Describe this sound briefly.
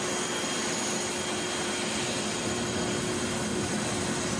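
Peddinghaus HSFDB 2500 B CNC plate processor's drilling spindle cutting into steel plate.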